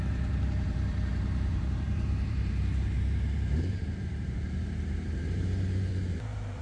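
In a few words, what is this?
car engine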